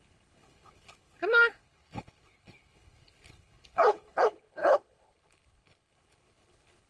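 A dog barks three times in quick succession about four seconds in, after a single short rising yelp about one and a half seconds in.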